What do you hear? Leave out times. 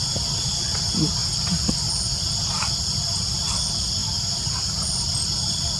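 Steady, continuous high-pitched drone of an insect chorus in the forest, over a low steady rumble, with a few faint ticks here and there.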